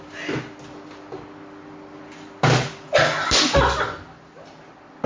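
Plastic water bottle flipped onto a table: a sharp knock about two and a half seconds in as it lands, then a few lighter knocks as it falls over onto its side.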